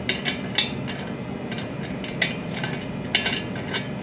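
Light metallic clicks and clinks, about a dozen scattered short taps, from a pot lid and its handle bolt being handled while the handle is being fitted.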